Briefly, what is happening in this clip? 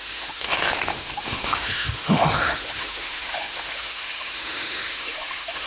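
Small spring-fed brook trickling steadily over stone ledges.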